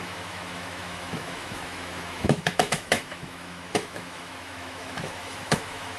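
Sharp taps and knocks on a cardboard box as cats paw and scramble at it: a quick run of about six a little over halfway through, then single knocks later, over a steady low hum.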